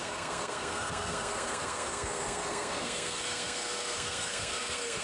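Milwaukee M18 Fuel 0885-20 cordless backpack vacuum running steadily with a high whine. It is switched off near the end, and the motor's whine falls in pitch as it spins down.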